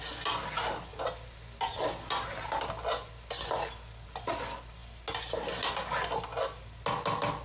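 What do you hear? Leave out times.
Metal spatula scraping and knocking against an aluminium pot, stirring okra and tomatoes frying in oil.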